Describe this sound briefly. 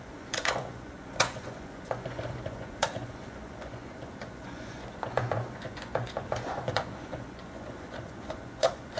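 Hand screwdriver backing Phillips screws out of a plastic Nerf blaster pump grip: scattered light clicks and taps of the tool against the screws and plastic, some in short clusters.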